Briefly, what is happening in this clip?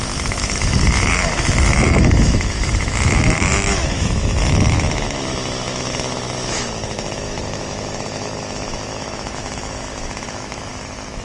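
Evolution 60 two-stroke glow engine on an RC model plane running loudly.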